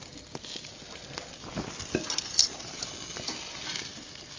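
Boneless chicken thighs sizzling faintly on a grill over a wood campfire, with scattered sharp crackles and clicks.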